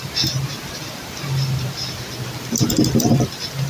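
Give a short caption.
Coin scratching the latex off a lottery scratchcard: faint scraping clicks in short spells.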